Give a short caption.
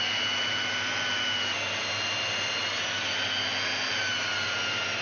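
Peugeot power brush with a brass wire brush running along an oak rafter, giving it a brushed finish: a steady motor whine that wavers slightly in pitch as the brush bears on the wood.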